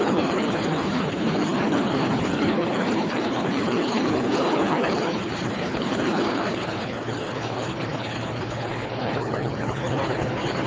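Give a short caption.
Waco biplane's radial engine droning steadily in cruise, with heavy wind rush through the open cockpit.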